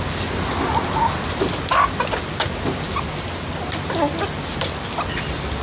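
Hens clucking softly while feeding, a few short calls with one louder cluck about one and a half seconds in.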